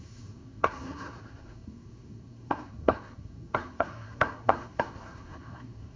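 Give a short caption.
Chalk writing on a blackboard: a dozen or so sharp taps in irregular clusters as symbols are struck onto the board, with a couple of longer scrapes, over a steady low room hum.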